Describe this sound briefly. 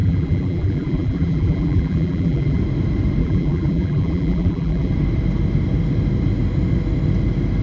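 Steady rumble of jet airliner cabin noise, with faint steady high tones over it, heard from inside a Flydubai Boeing 737 on its approach to landing.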